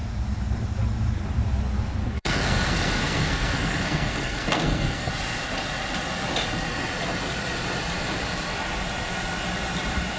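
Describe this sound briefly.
Steady hiss of escaping steam from BR Standard Class 2 locomotive 78022, lasting most of the time, between stretches of a steady low rumble.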